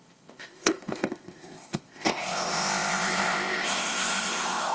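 Oster personal bottle blender blending egg whites, cooked chicken and cheese into a smooth batter. A few plastic clicks come first as the bottle is seated on the base. The motor then runs steadily for about three seconds, its hum stepping up in pitch partway through, and stops.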